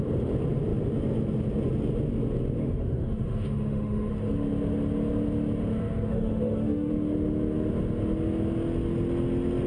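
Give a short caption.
Toyota 86's 2.0-litre flat-four boxer engine heard from inside the cabin, pulling hard on a circuit lap: its note climbs in long rising sweeps and drops sharply at gear changes.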